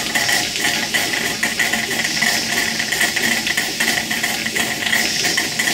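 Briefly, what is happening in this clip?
Two model steam engines, a beam engine and a hypocycloidal engine, running steadily on live steam: a fast, continuous light clicking of the moving parts with a faint steam hiss.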